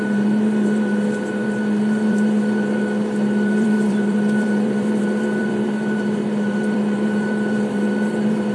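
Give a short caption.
Inside the cabin of a Boeing 737 MAX 8 taxiing on the ground: a steady hum from its CFM LEAP-1B turbofan engines at taxi idle, with a low drone and higher whining tones that do not change pitch.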